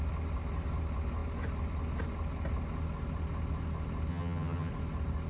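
Vehicle engine idling steadily, a low even hum, with a few faint clicks about one and a half seconds in.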